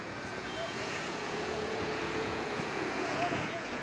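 Motorbike engine running with wind noise while riding slowly along a street, with scattered voices of people in the street.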